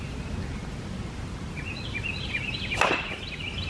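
A wooden croquet mallet striking a croquet ball once, a single sharp knock about three seconds in.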